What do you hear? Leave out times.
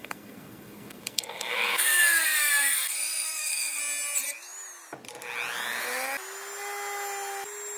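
Handheld rotary tool running against a metal drinking straw.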